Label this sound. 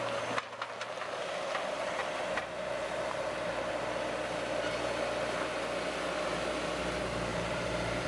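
skid steer engine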